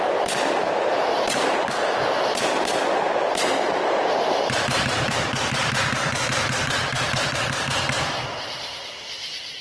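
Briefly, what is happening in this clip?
AFW 'Chaotic' 63-shot 500-gram consumer repeater cake firing.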